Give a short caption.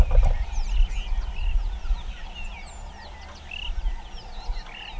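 Birds calling and chirping throughout.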